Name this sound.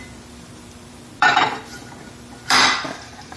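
steel plate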